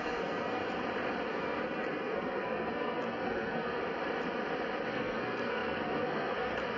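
Amateur-built H-class rocket motor firing on a test stand: a loud, steady rushing noise of its exhaust.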